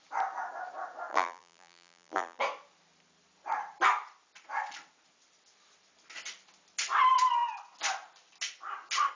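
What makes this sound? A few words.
dog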